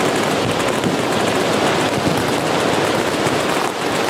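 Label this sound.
machine gun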